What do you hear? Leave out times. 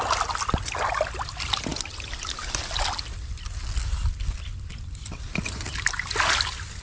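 Water splashing and sloshing in irregular bursts as a speared fish or dart is worked free in shallow water, over a steady low rumble.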